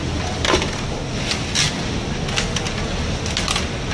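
Scattered sharp clicks and taps, about five in all, from hands working at a fruit-prep counter with a knife, cutting board and clear plastic fruit boxes. A quick pair of clicks near the end comes as the boxes are stapled shut. A steady low background hum runs underneath.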